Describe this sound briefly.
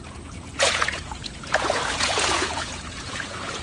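Pool water lapping and splashing, with a dog panting.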